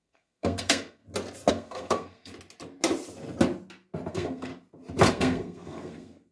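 A run of knocks and clunks, about eight over some six seconds, some ringing briefly, as a metal tin and a ceramic mug are handled and set down on a wooden counter.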